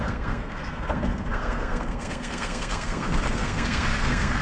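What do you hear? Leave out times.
Mountain bike tyres rolling fast over a dirt singletrack covered in dry, crackly fallen leaves, making a steady rushing noise with a few small clicks and knocks from the trail, and a faint steady hum underneath.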